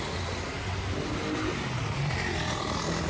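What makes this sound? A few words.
road traffic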